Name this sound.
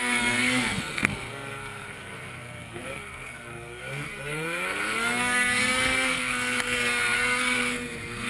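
snowmobile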